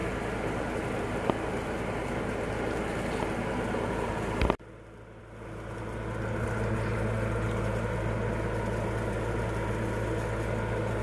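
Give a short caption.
Steady mechanical hum from a running motor, with several held tones.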